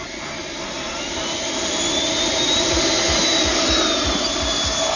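The twin 90 mm electric ducted fans of a Freewing F-15C Eagle RC jet spooling up: a rushing jet-like roar with a thin whine that rises in pitch, growing steadily louder, with low thumps joining about halfway through.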